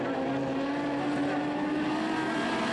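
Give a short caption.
Lightning sprint cars racing on a dirt oval, their engines running hard in a steady note that drifts slightly up and down in pitch.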